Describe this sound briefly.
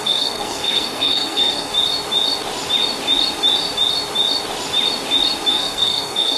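Outdoor countryside ambience.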